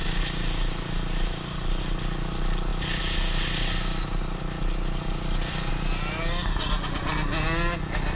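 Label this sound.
dirt bike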